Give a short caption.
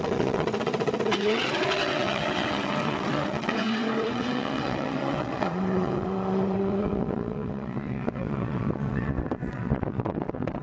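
Turbocharged Honda Civic drag-car four-cylinder engines at full throttle, revving up in a series of rising pitch sweeps as they shift through the gears.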